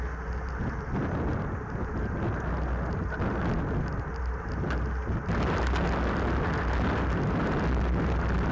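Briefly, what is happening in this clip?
Wind buffeting and road rumble on a bike-mounted action camera riding at race speed in a pack of road bicycles.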